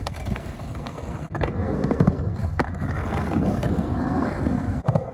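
Skateboard rolling on concrete, its wheels rumbling steadily and growing louder after about a second and a half, with a few sharp clacks.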